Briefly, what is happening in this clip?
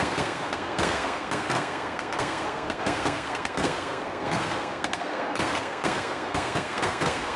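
Kerala temple-festival fireworks (vedikkettu) going off at ground level in a dense, unbroken string of rapid, loud bangs and crackles, with no pause between them.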